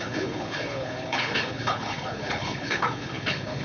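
Boneless chicken sizzling in hot oil on a large flat tawa griddle. A metal spatula stirs it and clanks against the pan several times.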